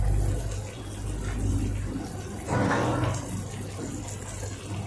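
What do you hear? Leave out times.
Spiced broth at a rolling boil in a frying pan, bubbling faintly and steadily.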